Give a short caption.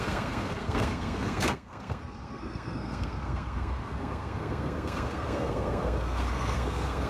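Hong Kong double-deck electric tram running along its street track.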